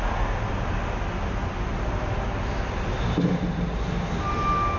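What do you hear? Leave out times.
Ice-arena room sound: a steady low hum.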